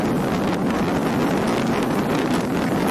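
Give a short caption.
Wind rushing over the microphone of a camera on a moving road vehicle, with a low engine-and-road rumble underneath.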